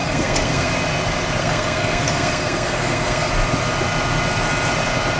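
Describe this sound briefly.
John Deere 6155 tractor's diesel engine running steadily under load, heard from inside its cab, as it tows a tractor whose transmission is locked in park.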